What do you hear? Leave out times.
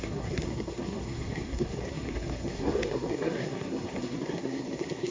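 Water heating in a Robusta Breakfull glass electric kettle after its repair.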